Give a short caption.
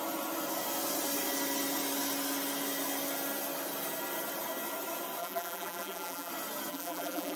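Robot vacuum cleaner running on carpet: a steady motor whir and hiss with a low hum.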